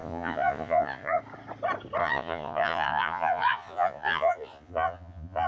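Dogs barking rapidly and repeatedly, about three barks a second, as they chase alongside a motorcycle, with the motorcycle's engine humming steadily underneath.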